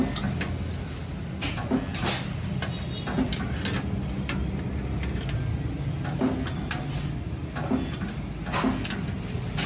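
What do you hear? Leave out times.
Spot welder humming steadily.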